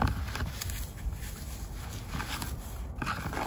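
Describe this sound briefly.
Dry green floral foam crunching and crumbling as hands squeeze, break and stir its chunks and crumbs in a plastic tub. Irregular crisp crunches and scrapes follow one another, with sharper clicks here and there.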